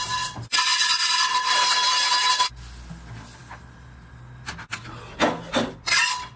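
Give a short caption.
Rasping, scraping strokes on a honeycomb-textured stainless steel frying pan, several in a row, each carrying a squealing ring.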